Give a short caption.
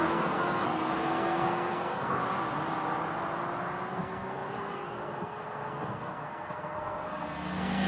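Several Ferrari supercars accelerating away one after another, their engines rising in pitch through the gears and dropping back at each upshift.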